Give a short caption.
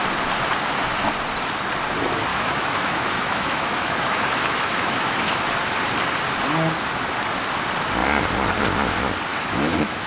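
Steady rushing of flowing river water.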